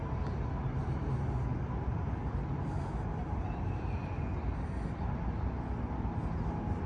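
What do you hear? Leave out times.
Steady outdoor city background noise: a low rumble of traffic.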